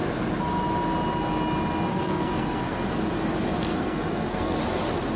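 SM42 diesel-electric shunting locomotive running as it pulls away along the station track: a steady low engine rumble, with a thin steady whine from about half a second in until about three seconds.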